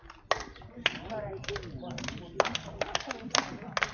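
A quick, irregular run of sharp hand slaps as handball players high-five each other down a line, coming faster in the second half, with men's voices talking between them.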